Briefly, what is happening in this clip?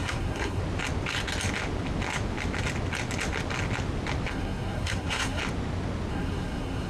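Qiyi MS 4x4 speedcube being turned fast during a timed solve: its plastic layers click and clack in quick flurries, with short pauses between them.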